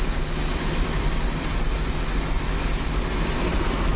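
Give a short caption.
Toyota Corolla driving on a wet highway, heard from inside the cabin: a steady engine hum over constant tyre noise on the rain-soaked road.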